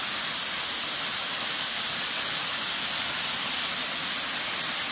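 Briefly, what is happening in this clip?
Waterfall pouring over a rock face, heard close up.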